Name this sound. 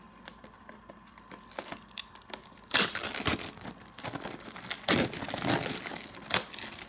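shrink wrap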